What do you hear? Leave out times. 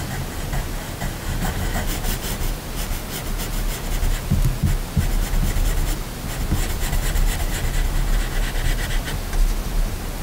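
Prismacolor colored pencil scratching across drawing paper in rapid, short shading strokes, laying down dark tone.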